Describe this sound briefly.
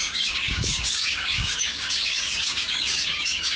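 Budgerigars chirping and warbling, a dense, continuous budgie chatter.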